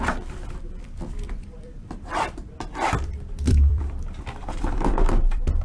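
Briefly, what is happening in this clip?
Plastic shrink-wrap being torn off a cardboard trading-card hobby box and the box opened and handled: scattered crinkles and clicks with a few light knocks.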